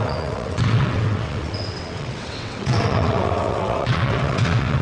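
A basketball bounced on a hardwood gym floor, several single bounces at uneven spacing as the shooter dribbles before a free throw.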